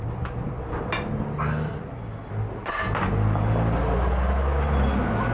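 Light metallic clinks of loose steel truck-axle parts being handled and tapped, a few in the first two seconds. About three seconds in, a louder steady low rumble like an engine sets in and carries on.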